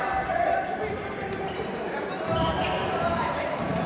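A basketball bouncing on a hardwood gym floor during play, with sneakers squeaking and voices of players and spectators, echoing in a large hall.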